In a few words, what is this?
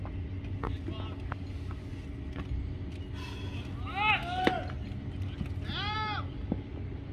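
baseball bat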